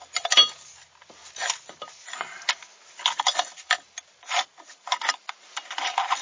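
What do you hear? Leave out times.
Hand tools working on a minivan's brake parts.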